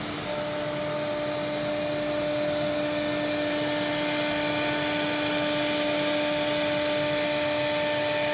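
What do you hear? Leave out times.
Three-head CNC wood router cutting a wooden board, a steady spindle whine over the rush of dust extraction.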